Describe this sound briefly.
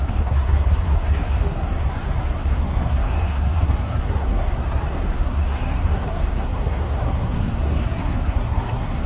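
Small stream flowing and rippling steadily over a shallow bed, with a steady low rumble underneath.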